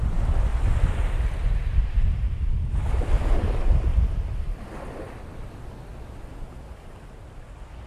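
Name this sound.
waves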